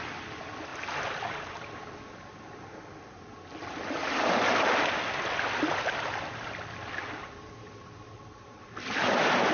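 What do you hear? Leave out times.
Small waves breaking and washing up a sandy beach.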